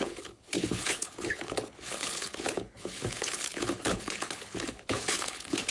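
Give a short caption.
Hands pressing, squeezing and kneading soft pink slime: dense runs of sharp pops and clicks as the slime is worked.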